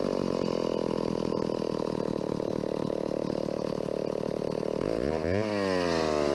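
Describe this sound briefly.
Vintage McCulloch chainsaw engine running steadily.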